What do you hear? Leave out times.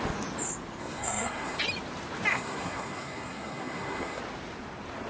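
Steady wash of surf.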